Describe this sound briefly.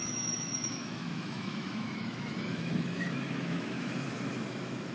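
Steady low motor hum over an even background noise.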